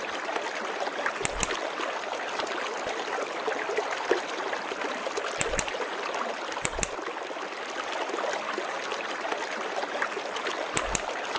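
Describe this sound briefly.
Steady running water, like a flowing stream, with about fourteen sharp clicks at irregular intervals.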